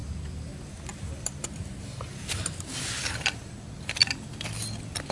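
Small metallic clicks and clinks from the steel scissors of a homemade bird trap being handled and set, some with a brief high ringing. A short rustle comes about two and a half seconds in.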